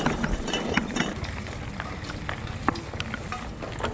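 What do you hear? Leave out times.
Mountain bike ridden over a rough dirt and gravel track: dense irregular clicking and rattling from the bike over the bumps.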